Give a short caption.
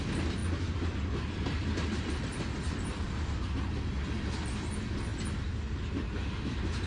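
Freight train cars rolling past close by: a steady rolling noise of steel wheels on rail, heaviest in the low end, with wheels clicking over the rail joints.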